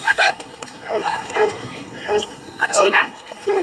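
Newfoundland dog whining and yipping in a series of short, high, falling calls.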